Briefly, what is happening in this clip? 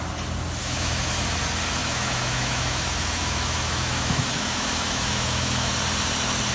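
Tunnel car wash spraying a car.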